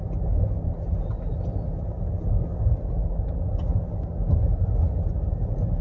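Steady low rumble of a car's engine and tyres heard from inside the cabin as it drives slowly over a cobbled lane, with a few faint clicks and rattles.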